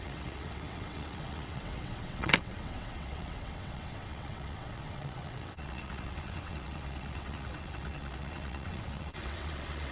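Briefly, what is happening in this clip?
Diesel semi-truck engine running steadily while the truck creeps up an icy incline, heard from inside the cab.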